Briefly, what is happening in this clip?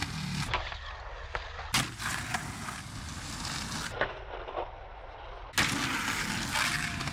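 Skateboard wheels rolling on pavement, broken up by many sharp clacks and knocks of the board hitting the ground in pops and landings.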